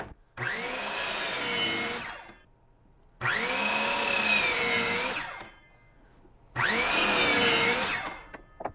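Electric miter saw cutting through 2x4 lumber three times, each cut about two seconds long with the motor's whine rising as it spins up and dropping away at the end, and near-silent pauses between cuts.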